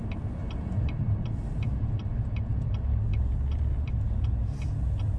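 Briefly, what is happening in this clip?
Car engine and tyre rumble heard from inside the cabin while driving slowly on snowy streets.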